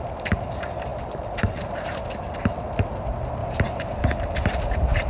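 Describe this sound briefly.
Basketball bouncing on an asphalt driveway as a player dribbles, with sneaker steps. The bounces come irregularly.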